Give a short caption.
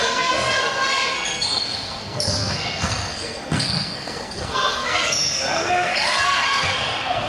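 Sneakers squeaking on a hardwood gym floor again and again, with a basketball being dribbled and players' voices calling, all echoing in a large gym.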